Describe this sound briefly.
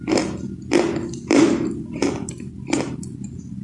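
Orange chalk being bitten and chewed.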